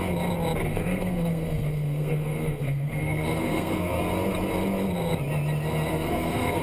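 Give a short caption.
Renault Mégane N4 rally car's turbocharged four-cylinder engine, heard from inside the cabin, running hard at speed with the revs rising and falling.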